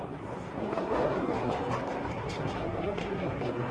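Running noise of a vehicle driving along a road, heard from on board: a steady rumble with faint rattles, growing louder about half a second in.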